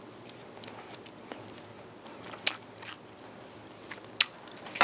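A person eating fried rice from a bowl with a spoon: quiet chewing, with a few sharp clicks that are louder than the chewing, one in the middle and two near the end.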